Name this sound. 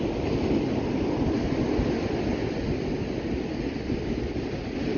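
ocean surf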